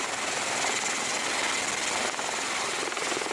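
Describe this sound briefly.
CMV-22B Osprey tiltrotor's two turboshaft engines and proprotors running at high power, a loud steady rotor and turbine noise as it lifts off the deck and climbs away.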